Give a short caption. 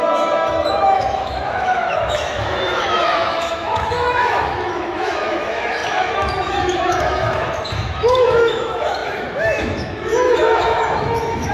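Basketball dribbled and bouncing on a hardwood gym floor, mixed with players' and spectators' voices calling out, all echoing in a large gymnasium.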